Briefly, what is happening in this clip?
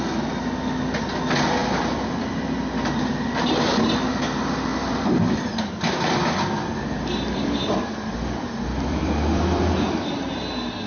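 Automated side-loader garbage truck running its diesel engine on its collection route, stopping and moving on.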